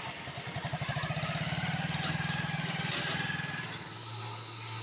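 A motorcycle engine passing close at low speed, its pulsing note growing louder and then fading over a few seconds, with a sharp click about three seconds in. Near the end, a steady low hum.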